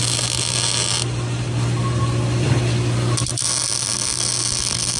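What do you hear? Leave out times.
Wire-feed (MIG) welding around steel weld nuts.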